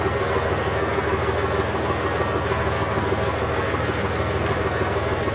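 Case farm tractor's engine running at a steady speed while its front loader lifts a pallet load of stickers on the forks.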